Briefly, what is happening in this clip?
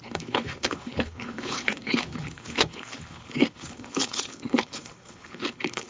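Close-miked chewing of a huge mouthful: a perilla-leaf wrap (ssam) of fire-grilled chicken feet with rice and cheese. It gives a dense, irregular run of moist clicks and crunches.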